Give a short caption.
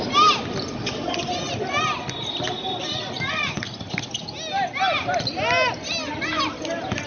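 Indoor basketball gym with spectators talking and a basketball bouncing on the hardwood floor.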